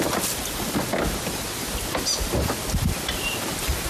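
Scattered light clicks and knocks from hands working on the plastic front bodywork of a Yamaha Grizzly 450 ATV, with one sharp, louder knock near the end.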